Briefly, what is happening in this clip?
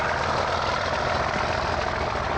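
Class 37 diesel locomotive with its English Electric engine running as it hauls a test train past, mixed with wheel and rail noise.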